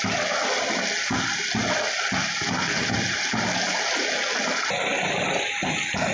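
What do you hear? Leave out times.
Spice-coated shark pieces and curry leaves sizzling as they fry in oil in a pan.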